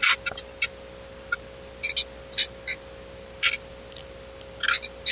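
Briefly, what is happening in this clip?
Metal clicks and taps from the locking pin and pivot bracket of a Central Machinery 4x6 metal-cutting band saw as the arm is swung and tried in its lock positions.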